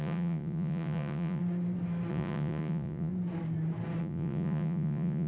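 Electric tram running, heard from inside its wooden saloon: a steady motor whine with a row of higher overtones over a rumble, shifting a little in pitch and breaking briefly a few times.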